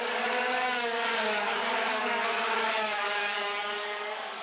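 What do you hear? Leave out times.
Racing motorcycle engines revving hard as the bikes pass, the pitch climbing through each gear and dropping at every shift, over and over.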